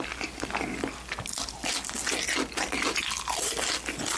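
Close-miked crunching and chewing of a deep-fried dumpling: a run of crisp crackles and clicks as it is bitten and chewed.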